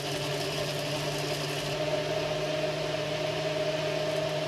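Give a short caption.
NutriBullet personal blender: the cup clatters and clicks as it is handled and locked onto the base.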